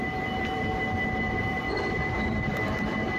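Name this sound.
tram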